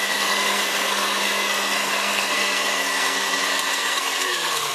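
KitchenAid stand mixer motor running steadily with a high whine, whipping egg whites and sugar toward stiff peaks. Near the end it winds down, dropping in pitch as it is switched off.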